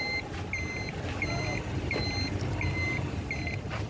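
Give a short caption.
Road-vehicle engine and traffic noise.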